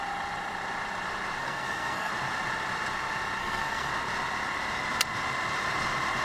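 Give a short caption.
Onboard sound of a Sodi rental kart's four-stroke engine running hard on track, its note swelling up and down in pitch as the kart slows for corners and accelerates out of them.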